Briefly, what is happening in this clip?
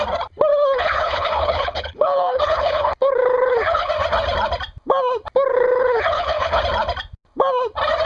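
Poultry calls.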